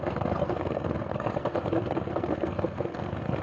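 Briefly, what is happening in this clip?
Skateboard wheels rolling over brick paving: a steady, loud rolling rumble with a droning hum.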